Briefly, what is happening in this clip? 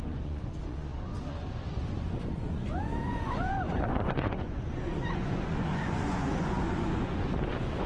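Wind rushing hard over the microphone of a camera riding a swinging thrill ride high in the air.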